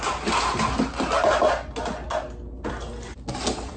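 Plastic gym containers, a shaker bottle and a tub of pre-workout powder, being handled and set down on a kitchen counter: a loud rattling clatter with several sharp knocks.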